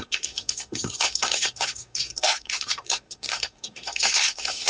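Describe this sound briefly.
Foil wrapper of a trading-card pack being torn open and crinkled.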